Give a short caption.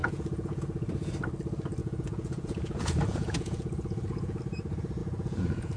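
Small fishing boat's engine running steadily at low revs, a fast even chug.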